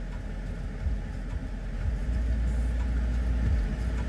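Steady low rumble of idling vehicle engines in stopped traffic, heard from inside a car.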